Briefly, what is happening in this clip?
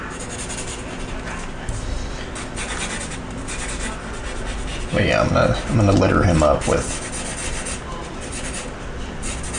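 Blue pencil scratching faintly across drawing board in quick, loose sketching strokes.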